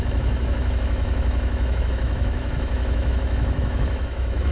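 KTM adventure motorcycle's twin-cylinder engine idling steadily with a deep, even hum.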